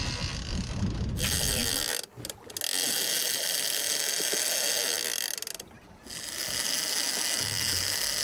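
Shimano Tiagra 80 big-game reel running under heavy load from a hooked bluefin tuna, a steady mechanical ratcheting buzz. It comes in about one and a half seconds in and breaks off briefly twice.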